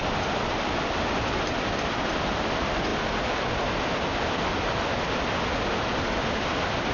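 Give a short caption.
Waterfall: a steady, unbroken rush of falling water.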